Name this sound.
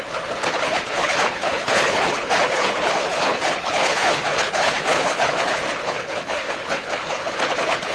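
plastic tubes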